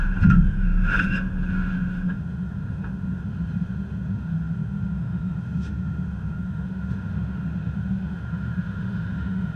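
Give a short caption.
Dirt-track hobby stock race car engine running low and steady, heard from inside the car.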